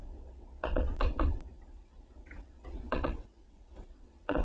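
A few faint, sharp clicks in small clusters: a computer mouse being clicked. The clusters come about a second in, around three seconds, and near the end.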